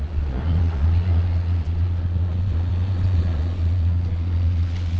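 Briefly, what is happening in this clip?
Steady low drone of a boat's engine heard from aboard, with wind buffeting the microphone.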